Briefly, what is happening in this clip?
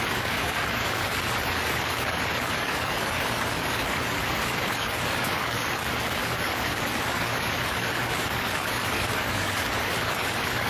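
Steady rain falling, an even hiss of drops that holds at one level throughout.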